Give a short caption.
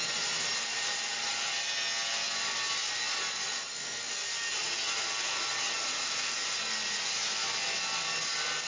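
Table saw ripping birch boards lengthwise.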